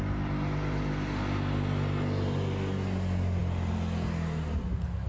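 A motor vehicle passing by on a busy road, its engine note sliding down in pitch as it goes past and dying away near the end.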